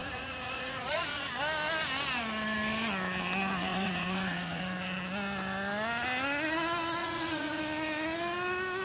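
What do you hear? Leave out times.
Traxxas Revo 3.3 nitro RC monster truck's small two-stroke glow engine, revving up and down as the throttle is worked.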